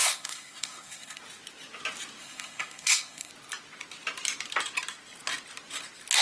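Glued clear styrene rear window of a vintage Jo-Han 1/25 Javelin model car body cracking loose under thumb pressure: three sharp plastic snaps, one near the start, one around two and a half seconds in and the loudest near the end, with faint crinkling of plastic between.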